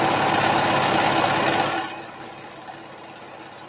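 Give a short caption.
Bernina electric sewing machine stitching at a steady fast speed, sewing light and dark fabric strips together.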